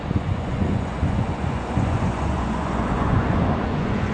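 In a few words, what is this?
wind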